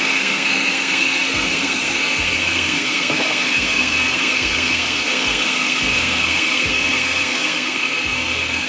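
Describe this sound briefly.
Electric food processor motor running with a steady whine, kneading flour, salt and water into a stiff dough.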